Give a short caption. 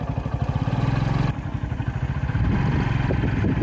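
Vehicle engine idling with a steady low pulse, and a motorcycle riding past on the road.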